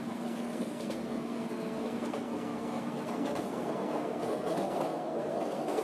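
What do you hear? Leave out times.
Ride inside the motor car of a 115 series electric train at speed: the MT54 traction motors and running gear make a steady rumble with a hum that fades early on, and the wheels click over rail joints.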